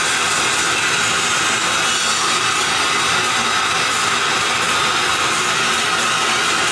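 Plumber's soldering torch burning with a steady, loud hiss close by as its flame heats a copper pipe fitting being sweated with solder.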